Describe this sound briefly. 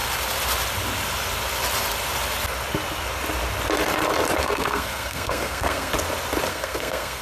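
Potato fries deep-frying in hot oil in a metal wok, sizzling steadily, with clinks and scrapes of a wire mesh skimmer stirring and lifting them.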